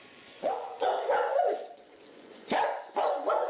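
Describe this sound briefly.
A dog barking repeatedly in quick runs of sharp barks and yips.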